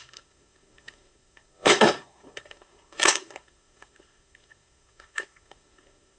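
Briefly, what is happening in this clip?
Nerf Rival Curve Shot Flex spring blaster being loaded and fired: a series of sharp plastic snaps and clacks.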